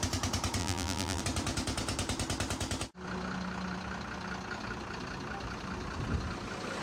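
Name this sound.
air compressor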